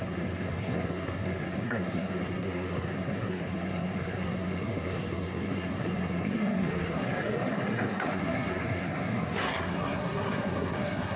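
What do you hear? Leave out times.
Hitachi hydraulic excavator's diesel engine running steadily as it loads gravel into a dump truck, with a few sharp knocks.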